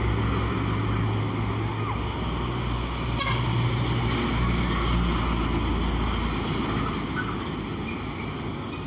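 Heavy tarp-covered cargo trucks driving past close by, their engines a loud low drone that fades away over the last few seconds.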